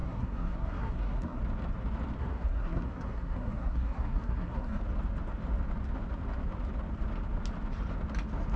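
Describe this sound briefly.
Portable air conditioner running, a steady fan and compressor hum with a low drone, with a few faint clicks from handling a bottle and glass.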